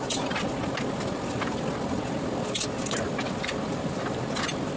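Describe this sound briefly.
Scattered light clicks and metal knocks as steel pieces and clamps are handled on a frame rail.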